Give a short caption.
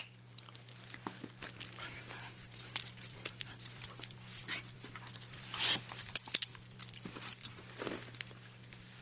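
A herding-breed dog play-fighting with a person's hand: scuffling and mouthing.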